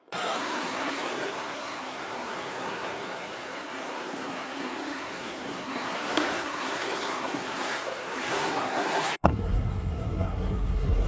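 Floodwater rushing and splashing, a loud steady rush of water noise that cuts off suddenly near nine and a half seconds in. It gives way to heavy rain with a deep low rumble as cars wade through a flooded road.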